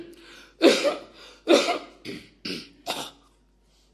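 A man coughing in a fit of about six coughs, the first the loudest and the rest weaker and shorter, dying away after about three seconds.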